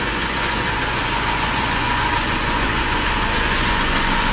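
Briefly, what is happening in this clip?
Motorhome engine idling steadily, growing gradually louder as it is approached, with a faint steady whine running along with it.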